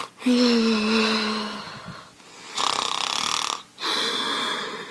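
Snoring imitated by a person: slow, breathy in-and-out breaths, three in turn, the first with a low, slightly falling hum.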